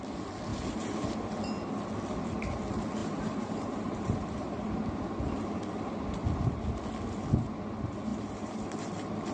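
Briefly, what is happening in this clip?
Packaging rustling and crinkling in short spells as a gift is unwrapped by hand, over a steady background hum.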